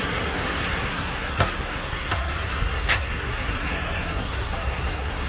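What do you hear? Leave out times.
A vehicle engine idling with a steady low hum.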